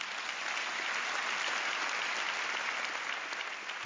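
Audience applauding, swelling over the first two seconds and then slowly easing off.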